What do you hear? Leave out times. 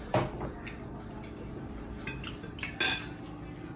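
Utensils clinking against plates and dishes at a meal table: a handful of short, scattered clinks.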